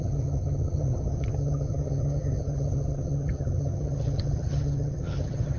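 Small boat engine running steadily, a constant low rumble.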